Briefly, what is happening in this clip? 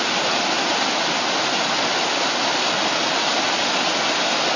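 Creek in flood rushing over rocks and gushing out of a culvert pipe at a small hydro intake: loud, steady rushing water with no letup, the sound of high flood flow.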